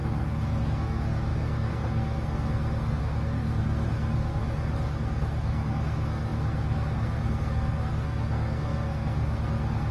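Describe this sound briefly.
Steady low hum with a few steady buzzing tones above it, unchanging throughout.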